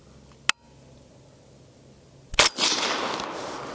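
A sharp click about two-thirds of a second in, then a shot from a suppressed 6.5 Grendel AR-15 about two and a half seconds in, its report trailing off over about a second and a half.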